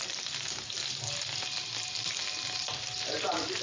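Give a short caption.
Asparagus spears frying in butter and olive oil in a nonstick skillet over a gas burner: a steady sizzle with scattered crackling pops.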